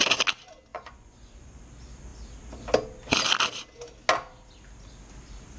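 Honda GX200 engine's recoil pull-starter pulled twice, about three seconds apart, each pull a short burst of rapid metallic clicking, with a few single knocks between. The engine is cranked by hand with its cylinder full of water-contaminated oil and does not fire.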